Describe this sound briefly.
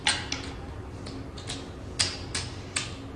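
Casino chips clacking as they are stacked and set down as bets on a blackjack table: irregular sharp clicks.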